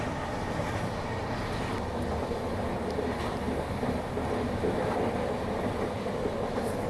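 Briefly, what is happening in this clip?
Passenger train running at speed on a curve, heard from the moving coach: the steady noise of wheels on the rails.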